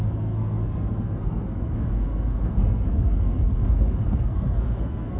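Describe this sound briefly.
Car cruising at highway speed: a steady low rumble of engine and tyre noise.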